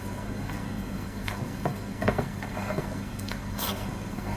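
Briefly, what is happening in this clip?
Fingers squishing and scraping curry-soaked rice around a stainless steel plate, with chewing and scattered small clicks, over a steady low hum.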